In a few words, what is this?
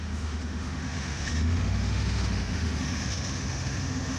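van engine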